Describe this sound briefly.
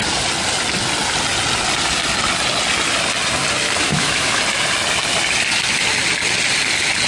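Fountain water splashing steadily into a pond, an even rushing patter, with a few faint soft knocks.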